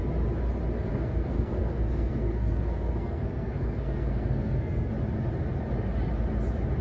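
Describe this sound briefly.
Tram running along its rails, heard inside the car: a steady low rumble of wheels on track, with a thin high whine that comes and goes.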